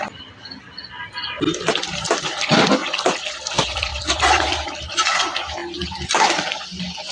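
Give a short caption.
A metal spoon stirring a chicken and pumpkin curry in an aluminium pot: irregular clinks and scrapes of the spoon against the pot, with the sauce sloshing.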